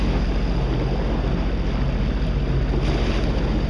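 Sea-Doo jet ski engine running steadily at low speed, a constant low hum under a wash of wind and water noise.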